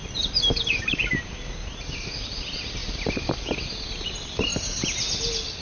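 Several songbirds singing in spring woodland: a tangle of quick, high warbling phrases, with a fast trill near the end. A few soft low knocks are scattered through it.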